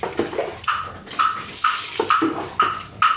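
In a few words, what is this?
rooster, water splash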